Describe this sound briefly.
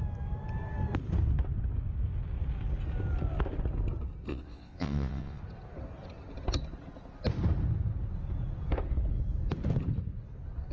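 Aerial fireworks shells bursting.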